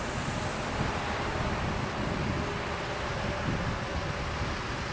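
Steady rushing wind noise, even and unbroken, with a faint steady tone held underneath.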